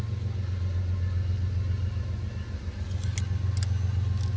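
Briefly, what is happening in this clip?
CSX freight train's diesel-electric locomotive approaching and drawing alongside.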